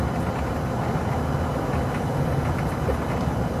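Steady low rumble of road and engine noise heard inside the cab of a pickup truck cruising at speed on a straight road.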